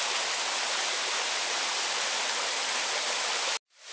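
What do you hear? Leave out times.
Steady rush of water from a shallow rocky stream.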